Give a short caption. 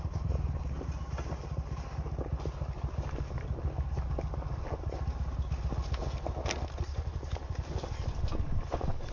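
Dirt bike engine on a rocky trail.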